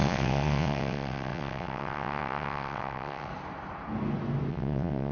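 Porsche Taycan Turbo S Cross Turismo electric car passing close by. Tyre and wind rush is loudest as it goes past, then eases off under a low steady hum from its drive, which grows stronger about four seconds in.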